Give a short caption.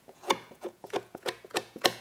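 Toothed plastic glue spreader scraping and rubbing over wet wood glue on a plywood panel in quick, irregular strokes, with small clicks and taps.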